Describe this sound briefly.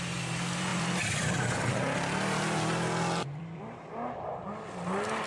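Rally cars at speed on a special stage, one after another, engines revving hard and climbing in pitch through the gears.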